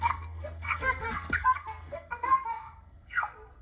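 A toddler laughing in a string of short giggles that fade out near the end, over a steady low hum.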